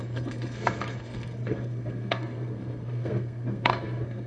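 Clear plastic cups being set down one at a time on a marble board: three light taps about a second and a half apart, over a steady low hum.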